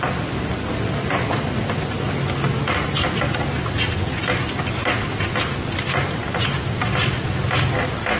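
Small, irregular plastic clicks and taps from handling the Boya BY-M1 lavalier microphone's cylindrical battery housing while it is opened and a battery fitted, over a faint low hum.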